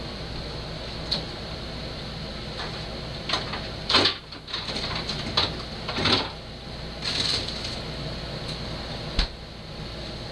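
Scattered short knocks and clunks of things being handled, the loudest about three and a half seconds in, over a steady background hum.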